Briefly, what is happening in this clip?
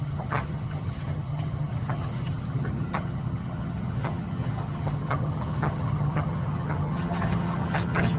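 Insects droning steadily outdoors in summer, with scattered light clicks.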